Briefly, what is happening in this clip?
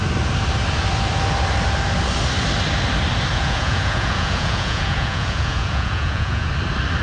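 A KLM Boeing 777-200ER's GE90 turbofan engines whine, with a tone that climbs in pitch.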